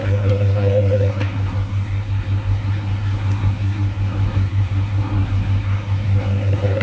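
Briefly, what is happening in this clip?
Arçelik 2200 front-loading washing machine tumbling laundry in water during the intermediate rinse: a steady motor hum and whine, with water sloshing and splashing against the door.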